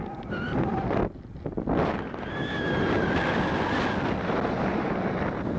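Wind rushing over the microphone of a camera in paragliding flight, rising and falling in gusts. A faint steady whistle sounds for about a second and a half near the middle.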